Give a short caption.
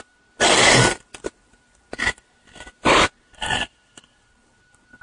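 Several short rustling noises close to a hand-held phone's microphone.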